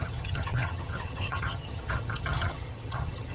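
Silicone-coated whisk stirring a thin liquid sauce in a ceramic bowl: faint swishing and light clicks, with one sharper knock about half a second in.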